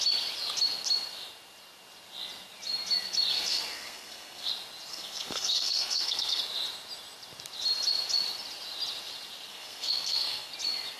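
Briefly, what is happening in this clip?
Songbirds singing.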